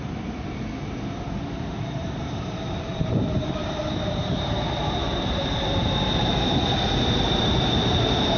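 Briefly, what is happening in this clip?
Bangkok Skytrain Siemens EMU-A electric train running in and slowing into an elevated station.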